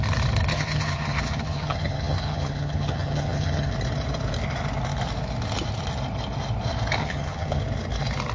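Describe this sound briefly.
Battery-powered toy blender's small motor running, a steady whir as the blade spins.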